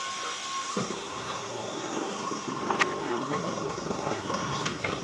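Flying spinner toy's small propeller and motor whirring steadily with a high whine as the toy flies about out of control, with a few sharp knocks.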